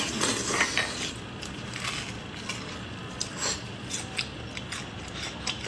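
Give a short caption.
Close-miked eating: wet chewing of soft meat in oily chili sauce, with many small mouth clicks and smacks.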